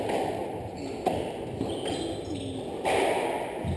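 Squash rally: the hard rubber ball is struck by racquets and rebounds off the walls, with two sharp knocks, about a second in and about three seconds in, over the echoing hall's steady background noise.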